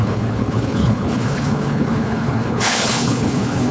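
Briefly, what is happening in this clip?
City bus heard from inside the passenger cabin: the engine runs steadily over road rumble, its pitch rising and falling slowly.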